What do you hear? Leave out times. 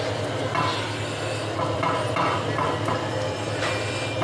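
A steel spoon clinking and scraping lightly against a stainless steel plate and bowl while spreading a mayonnaise filling on bread: a scattering of faint, irregular taps over a low steady hum.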